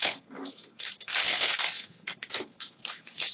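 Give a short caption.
A foil Pokémon booster pack being torn open and its wrapper crinkled: a run of short crackling rustles.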